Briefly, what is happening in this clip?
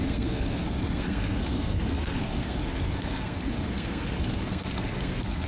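Steady rain falling, with wind rumbling on the microphone and a few light ticks of drops.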